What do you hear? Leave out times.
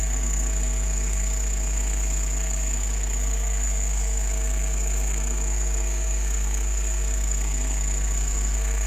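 Steady electrical mains hum with a thin high whine, running unchanged throughout.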